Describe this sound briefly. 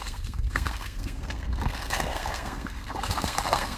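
Shallow muddy water sloshing and splashing in irregular bursts as hands and feet churn through it, grabbing at fish.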